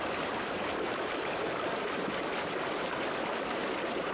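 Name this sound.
stream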